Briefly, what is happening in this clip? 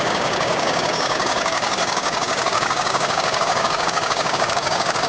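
Class 50 diesel locomotive's English Electric 16-cylinder engine running under power as it pulls its train away, with a thin high whine that holds steady.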